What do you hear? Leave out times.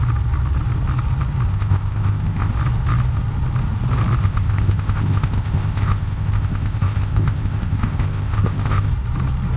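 Steady low wind roar over the microphone while riding a bicycle at speed, with road noise underneath and a few faint clicks.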